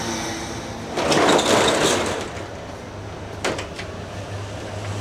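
Corrugated metal roller shutter rattling loudly for about a second as it is hauled along its guides, followed by a single sharp knock.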